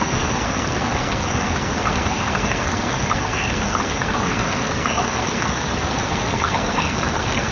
種瓜路50號, 埔里鎮桃米里 - Frogs and water sound
Frogs and water sound
Zoom H2n MS+ XY
Puli Township, Nantou County, Taiwan, 14 July 2016